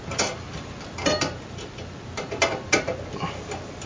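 Screwdriver tip clicking against the metal mounting bracket and screws of a tower CPU cooler: a string of irregular sharp clicks, some in quick pairs and clusters.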